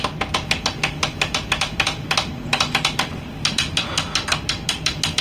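Typing on a computer keyboard: a quick, irregular run of key clicks, several a second, with a short break about halfway through.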